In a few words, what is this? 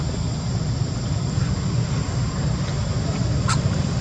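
macaque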